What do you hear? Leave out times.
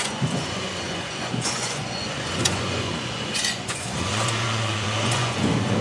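Scrap metal being unloaded by hand from a ute tray: irregular clanks and knocks as pieces are pulled out and tossed onto the ground.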